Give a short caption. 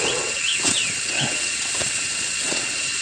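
Steady high insect drone in rural undergrowth.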